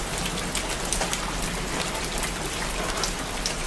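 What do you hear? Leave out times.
Steady rain, a constant even hiss dotted with many small, sharp drop hits.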